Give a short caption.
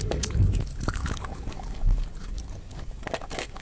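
Close-miked biting and crunching of chalk sticks and dry clay pieces: a dense run of crisp cracks and crunches with a few louder bites.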